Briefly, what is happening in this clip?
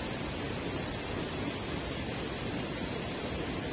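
Steady rush of river water spilling over a low concrete weir.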